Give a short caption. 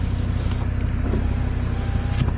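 Audi RS3's turbocharged five-cylinder engine idling steadily. A few light clicks and one short beep are heard over it.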